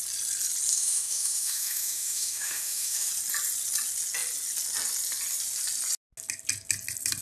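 Sausages sizzling in hot oil in a frying pan, a steady hiss with a few light scrapes of a fork turning them. After a cut about two-thirds of the way through, a fork clicks quickly against a bowl as eggs are whisked.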